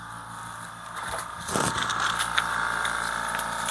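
A machine's motor starts up about two seconds in and runs steadily, with a few light metallic clicks over it.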